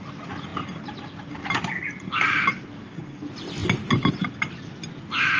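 A bird calling twice, short calls about three seconds apart, with a few sharp knocks between them, about two-thirds of the way in.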